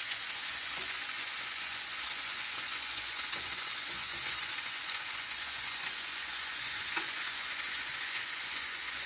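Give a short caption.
Paneer cubes sizzling steadily as they fry in a pan, with a few light clicks of a fork turning the pieces.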